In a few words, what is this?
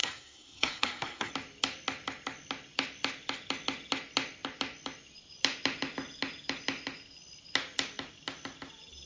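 pastel stroke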